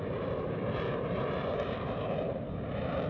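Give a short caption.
CF-18 Hornet's twin General Electric F404 turbofan engines running at high power through a slow, nose-high high-alpha pass. The jet noise is loud and continuous, its tone slowly wavering and shifting as the aircraft moves across the sky.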